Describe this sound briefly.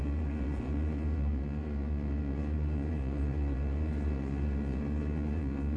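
Jet airliner cabin noise beside the wing-mounted turbofan engine in flight.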